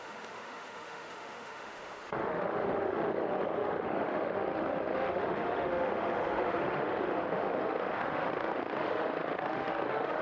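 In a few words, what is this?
helicopter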